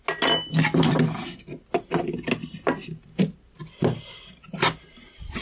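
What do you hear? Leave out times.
Metal scraper blade scraping across a wooden part in short, irregular strokes, with frequent sharp clicks and knocks of the tool and wood against the bench.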